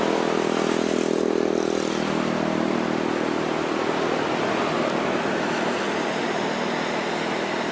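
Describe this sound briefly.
Surf washing onto a sandy beach as a steady rush.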